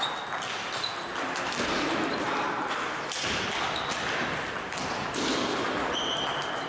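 Table tennis ball clicking off bats and the table in a rally, with a few short high pings, over the steady background noise of a large hall.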